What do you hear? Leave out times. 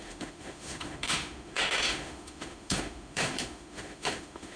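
Clear hard-plastic tube packaging being handled and opened.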